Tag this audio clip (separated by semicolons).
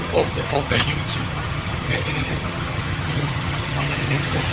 people; ambience; street; street-recording; traffic; binaural; field-recording; nyc; city; siren